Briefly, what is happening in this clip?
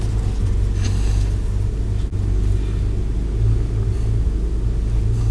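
A steady low rumble with a hum under it, from an unseen machine, starting suddenly.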